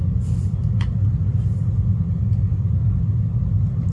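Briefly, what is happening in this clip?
Steady low rumble of background noise, with scattered light clicks and taps from hands handling the plastic dolls and their towel.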